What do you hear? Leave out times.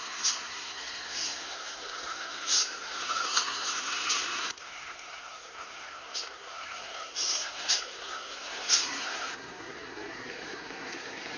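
Battery-powered radio-controlled scale off-road trucks driving through mud and water, their electric motors and gearboxes whining and swelling with the throttle.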